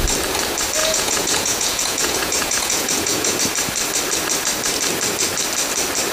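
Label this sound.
paintball marker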